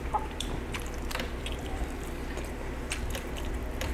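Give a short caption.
Close-miked chewing of roast chicken, with many scattered wet smacks and clicks from the mouth over a steady low hum.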